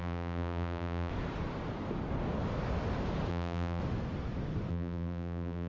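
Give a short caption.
Storm surf breaking and washing up the sand, a steady rush that swells each time a wave breaks, with gusts of wind rumbling on the microphone.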